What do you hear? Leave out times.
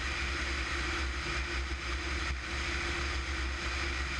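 Light propeller aircraft in level flight: a steady low engine and propeller drone with air rushing past, unchanging throughout.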